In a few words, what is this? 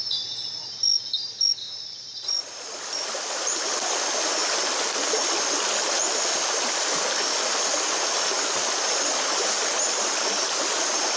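insects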